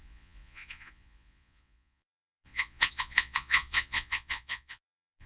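Eggs being beaten with a plastic fork in a plastic jug: a fast run of sharp clicks, about six a second, as the fork strikes the jug's sides for about two seconds.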